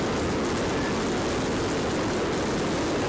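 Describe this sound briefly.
Ground firework fountains spraying sparks, making a loud, steady rushing hiss with no separate bangs.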